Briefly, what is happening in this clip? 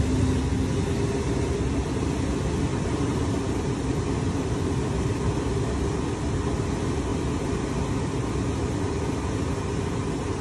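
Vactor 2100 vacuum truck running its suction, with the rigid suction tube sucking out a storm-drain box: a dense rushing noise over a steady machine hum.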